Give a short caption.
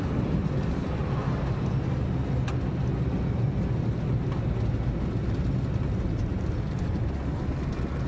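Diesel van driving at steady speed, heard from inside the cab: a steady low engine drone over tyre and road noise.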